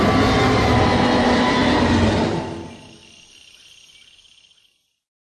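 A steady, deep rumbling background ambience that fades out about two and a half seconds in, leaving faint high chirping that dies away to silence shortly before the end.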